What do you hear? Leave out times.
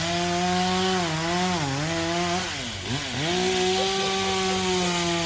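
Chainsaw running at high revs, its pitch dipping and recovering several times as it bogs down in cuts through limbs.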